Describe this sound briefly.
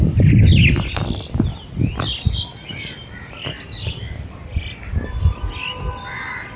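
Outdoor birds calling and chirping.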